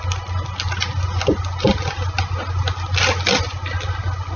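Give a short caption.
Fingernails picking at and handling paper flyers: scattered light clicks and taps with a few short rustles.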